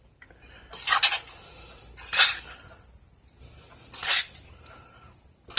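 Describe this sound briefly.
Metal spoon scraping and clinking against a stainless steel saucepan while stirring a thick mix of rotini pasta and creamy soup, about five separate strokes with short pauses between.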